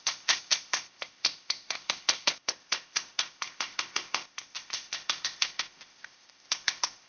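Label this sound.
clicking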